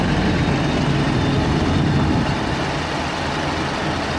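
Heavy diesel engine of a mobile crane idling steadily, a low even rumble that eases slightly about halfway through.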